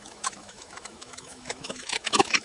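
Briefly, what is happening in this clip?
Irregular light clicks and taps.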